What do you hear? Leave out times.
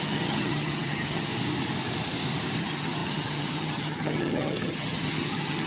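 Steady background noise with a few faint clicks scattered through it.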